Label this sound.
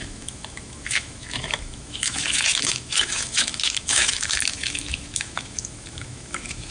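slime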